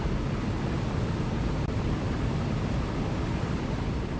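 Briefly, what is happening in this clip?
Small forest waterfall cascading over rocks into a pool: a steady, deep rush of falling water.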